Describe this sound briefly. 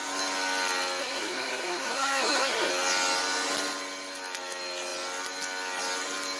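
Vacuum cleaner running with a crevice tool on carpet. Its motor whine shifts up and down in pitch and loudness, with crunchy crackles as dry dirt and crumbs are sucked up.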